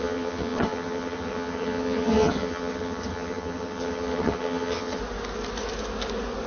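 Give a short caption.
Honeybees buzzing steadily around an open hive, a low, even hum, with a few sharp clicks and knocks.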